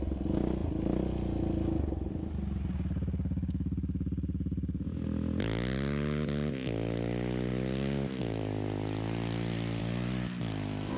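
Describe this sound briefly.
Yamaha Raptor 700R sport ATV's single-cylinder four-stroke engine, breathing through an aftermarket Monster exhaust and FCI intake, running under load on a dirt trail.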